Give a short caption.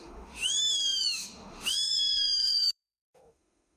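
Newborn kitten crying loudly.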